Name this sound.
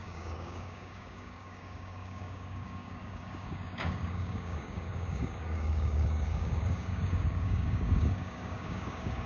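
tractor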